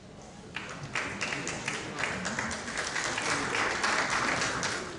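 Audience applauding: the clapping starts about a second in and dies away near the end.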